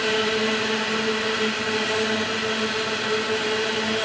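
Loaded coal hopper wagons rolling past on the rails: a steady rolling noise with a constant low hum.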